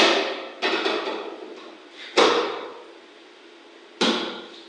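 Stainless-steel pots and bowls clanking against each other and the steel sink as they are handled and washed: four sharp clanks, each ringing briefly before it fades.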